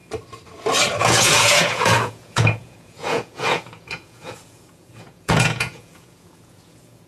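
Wooden rolling pin rolled back and forth over dough on a silicone baking mat, the pin and hands rubbing and sliding: one long stroke about a second in, then several shorter strokes about every half second, and a sudden louder stroke about five and a half seconds in.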